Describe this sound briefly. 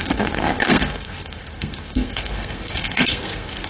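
Small clay-filled bags crinkling and tearing as hands squeeze and peel them, in scattered crackles with two longer bursts.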